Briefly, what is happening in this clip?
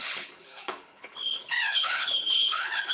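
Trolley jack carrying a car differential being rolled across a concrete floor: clattering knocks.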